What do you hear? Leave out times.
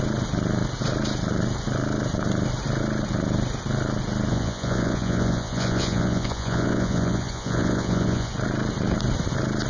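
Bengal cat purring softly and steadily, the purr swelling and easing in an even rhythm with each breath.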